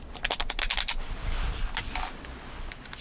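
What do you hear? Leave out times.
Small plastic food packets being handled and torn open close to the microphone: crinkling and tearing in several bursts.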